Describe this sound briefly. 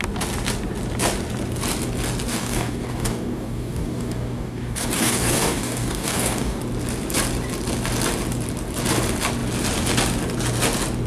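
Thin plastic packing material crinkling and crackling in irregular bursts as kittens pounce on it and tug at it.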